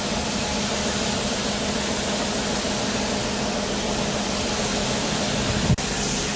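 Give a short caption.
Compressed-air paint spray gun hissing steadily as it lays on red paint, over a steady low hum.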